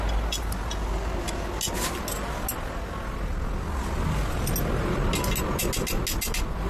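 Scattered light metallic clicks as a scooter's steel handlebar is worked free of its mount, ending in a quick run of clicks about six seconds in, over a steady low rumble.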